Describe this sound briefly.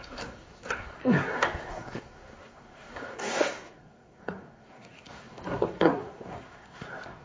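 Irregular knocks, clinks and scraping of hand tools and metal parts being handled during engine reassembly, with short quiet gaps between them.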